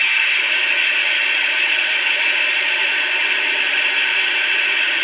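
The simulated engine start-up sound of a Mato 1/16 King Tiger RC tank's sound unit, played through an upgraded speaker. It is a steady, harsh, noisy engine sound with little bass.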